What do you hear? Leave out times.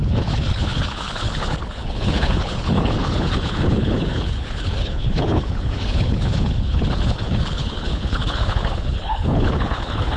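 Loud wind buffeting the microphone, rumbling and gusting unevenly.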